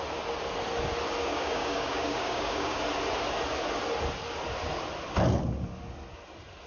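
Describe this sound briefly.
Rear cargo doors of a Citroën Jumper refrigerated van: latch clicks as they open, a steady fan-like whir with a faint hum while the insulated box stands open.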